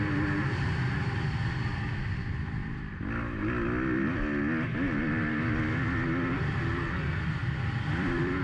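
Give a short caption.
Motocross bike engine at race pace, revving up and dropping back over and over as the rider shifts and works the throttle through the track's sections.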